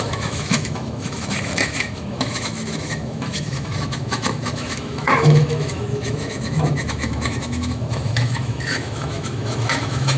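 Green scrub pad rubbed gently over a wet, soapy clear plastic fridge door rack, a faint scrubbing with light scrapes and clicks. One sharp knock of the plastic about five seconds in.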